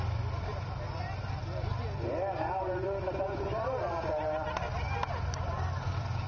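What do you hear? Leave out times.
Several combine harvester engines running loud and steady as the machines ram and shove each other in a demolition derby.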